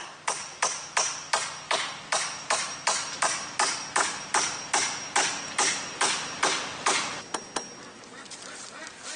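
Hammer driving a nail into a wooden fence rail: about twenty quick, even blows, roughly three a second, with a high metallic ring running under them. A couple of lighter taps follow, then rustling in dry pine needles and leaves near the end.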